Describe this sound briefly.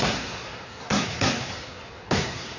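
Aerial fireworks going off in a dense, rapid barrage of bursts and crackling.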